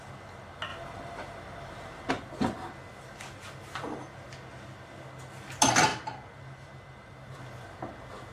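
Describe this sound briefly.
Kitchenware clattering: an aluminium cooking pot and metal utensils knocking and clinking in a series of separate sharp knocks.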